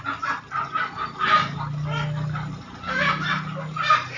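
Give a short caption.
Poultry calling in rapid runs of short repeated notes, in several bouts with short pauses between them.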